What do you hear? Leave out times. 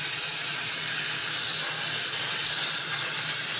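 Compressed-air blow gun with a long thin nozzle hissing steadily as it blows air across wet epoxy on a saw blade.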